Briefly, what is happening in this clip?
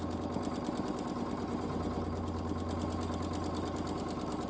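Domestic sewing machine running continuously during free-motion quilting, the needle stitching at a steady fast rate, with a low motor hum that swells and drops a few times.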